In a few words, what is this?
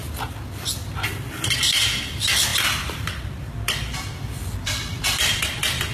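clatter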